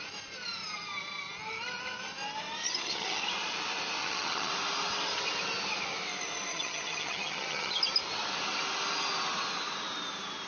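Half-inch electric drill, not a hammer drill, running under load as a long masonry bit bores through a concrete block wall. The motor whine rises and falls in pitch as the bit bites and frees, and eases off near the end.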